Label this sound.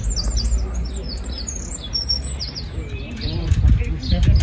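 bird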